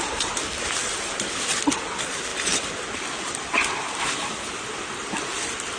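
Crackling and scraping of a knife working in hot campfire ashes and embers around a bamboo shoot roasting in them, with short sharp clicks over a steady hiss and a few faint short squeaks.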